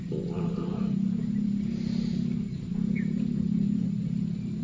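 A steady low engine drone from a motor off in the distance, dipping briefly about halfway through, with two short high chirps over it.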